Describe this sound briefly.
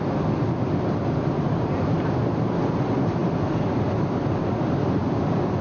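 Steady cabin noise of a Boeing 777-300ER airliner in flight: an even, unbroken rush of airflow and engine noise.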